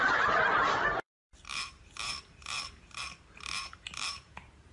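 A loud noisy stretch cuts off about a second in. Then come six short rasping strokes about half a second apart: a fingernail raked across the teeth of a comb, each stroke giving the same buzzing ratchet-like rattle.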